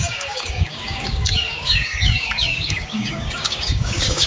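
Small birds chirping in quick series of short, curving calls, busiest in the middle stretch, over low, irregular eating noises.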